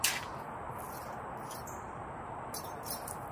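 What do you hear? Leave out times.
Metal shepherd's hook being worked into garden soil: a few sharp clicks and clanks.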